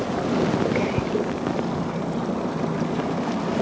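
Steady wind and sea-water noise on open water from a small boat, with a couple of faint knocks.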